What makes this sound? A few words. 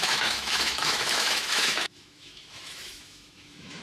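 dishes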